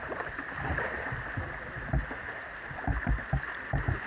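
Steady rushing hiss of water pouring over a low river weir, heard close to the surface. A few sharp splashes or knocks stand out, one about two seconds in and several more between three and four seconds.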